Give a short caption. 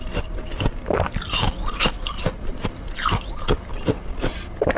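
Close-miked biting and crunching of frozen slush ice, with chewing: many irregular crisp crunches throughout.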